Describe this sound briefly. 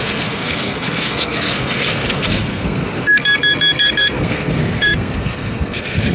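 Metal detector beeping.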